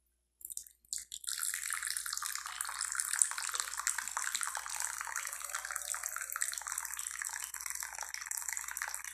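Black coffee poured from a thermos flask into a glass cup: a few clicks about a second in, then a steady stream of liquid splashing into the cup that stops suddenly near the end.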